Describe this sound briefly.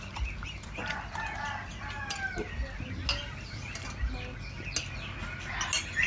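Metal spoons clinking and scraping against porcelain plates and bowls during a meal, with one sharper clink late on. A chicken clucks a few times.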